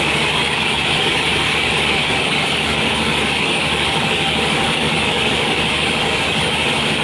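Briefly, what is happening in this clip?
Band sawmill running steadily as it saws a large trembesi (rain tree) log, the motor and blade making a loud, even mechanical hiss.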